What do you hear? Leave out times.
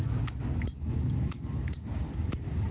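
Brass Zippo lighter's hinged lid repeatedly flicked open and snapped shut.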